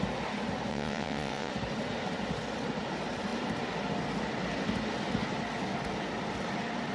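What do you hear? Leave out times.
Miniature-railway train hauled by a model Class 31 diesel locomotive running along the track.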